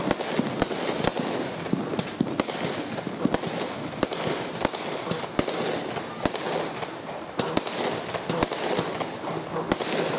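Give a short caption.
Aerial fireworks going off.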